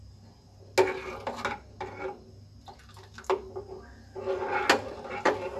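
A steel spoon stirs milk in a saucepan, scraping and clinking against the pan in irregular bursts from about half a second in. This is the stirring as lemon juice curdles the milk into chhena.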